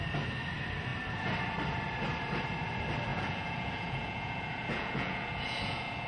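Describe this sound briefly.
JNR Class EF65 electric locomotive hauling blue sleeper coaches rolling slowly into the platform, a steady low rumble with thin high tones sliding slowly down in pitch.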